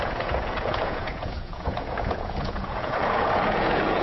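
Dry-erase marker scratching and squeaking on a whiteboard in uneven writing strokes, with a few light taps.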